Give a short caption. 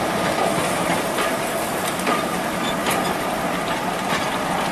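Railway coaches rolling slowly past, their wheels clicking and knocking over the rail joints in an uneven rhythm.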